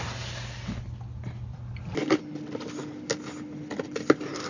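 Pocket knife cutting the packing tape on a cardboard shipping box: a scraping, tearing hiss for the first couple of seconds, then a handful of sharp clicks and knocks as the cardboard box is handled.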